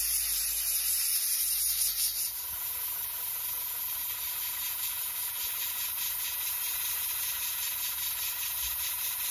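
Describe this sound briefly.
Airbrush spraying paint: a steady close hiss of compressed air and atomised paint.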